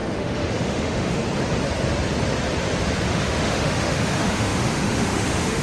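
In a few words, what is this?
ocean surf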